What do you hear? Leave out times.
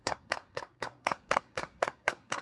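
A dusty rectangular engine air filter, metal mesh over its face, knocked again and again flat onto a concrete floor to shake the dust out of it.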